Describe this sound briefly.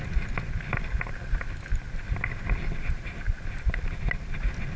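Mountain bike riding over a rocky, gravelly singletrack, picked up by a camera mounted on the rider: tyres crunching on stones and the chain and frame rattling, with many sharp clicks over a low rumble.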